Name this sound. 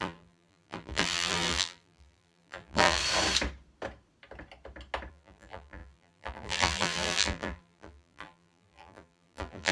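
cordless drill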